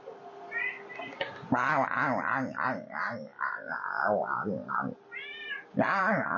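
House cats meowing over and over, several calls overlapping, as they beg to be fed.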